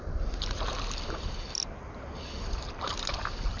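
Water splashing and sloshing as a small hooked bass thrashes near the surface while being reeled in.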